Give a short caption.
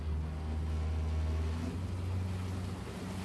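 Motorboat engine running under way.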